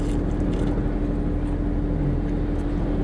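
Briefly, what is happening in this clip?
Steady low hum of a car running at idle, heard from inside the closed cabin, with one constant droning tone. A few faint clicks of chewing on fried tofu balls sit on top.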